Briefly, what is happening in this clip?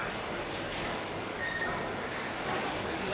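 Steady engine noise from airliners taxiing close by, with a twin-engine turboprop passing with its propellers turning. People talk faintly in the background.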